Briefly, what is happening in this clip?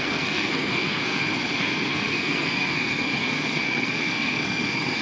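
A Moskva-2020 metro train arriving at an underground station: a loud rush of the train running in.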